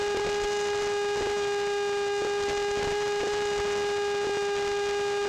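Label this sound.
model aircraft motor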